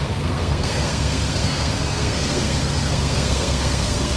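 Steady harbour background noise: a low rumble with a constant hum, under a hiss and faint voices. The hiss turns abruptly brighter about a second in.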